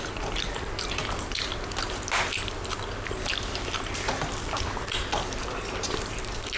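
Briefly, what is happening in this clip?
Close-up chewing and wet mouth clicks of a person eating rice and curry by hand, with fingers working the food on a steel plate.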